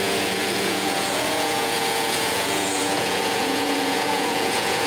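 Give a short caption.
Hoover upright vacuum cleaner switched on, its motor spinning up with a rising whine.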